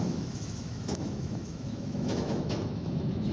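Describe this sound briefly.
Train rolling along the track: a steady rumble with irregular sharp clicks of wheels passing over rail joints.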